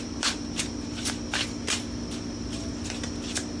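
A deck of tarot cards shuffled by hand: a string of short, soft card slaps, unevenly spaced at about two a second.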